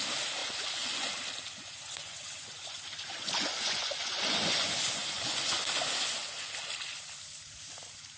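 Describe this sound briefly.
Muddy water sloshing and splashing around an Asian elephant wading in a pond, with a few louder splashes.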